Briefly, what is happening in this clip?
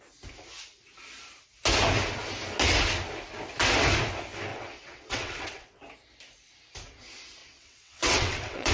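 Boxing gloves punching a hanging heavy bag: flurries of several quick thuds.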